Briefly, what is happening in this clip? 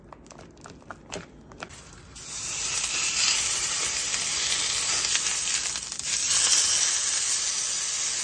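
Soft irregular clicks of a spoon mixing natto ssamjang.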